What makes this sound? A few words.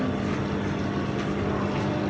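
sewing machine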